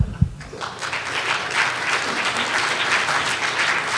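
A few low thuds right at the start, then audience applause breaks out under a second in and carries on steadily.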